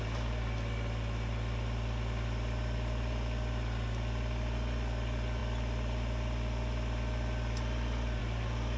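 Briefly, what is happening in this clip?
Kubota BX23S compact tractor's three-cylinder diesel engine running steadily while its backhoe digs, the note shifting slightly now and then as the load changes.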